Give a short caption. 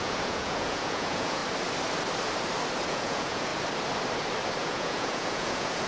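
Whitewater rapids rushing: a steady, even noise of churning river water, with low wind buffeting on the microphone through the first two-thirds.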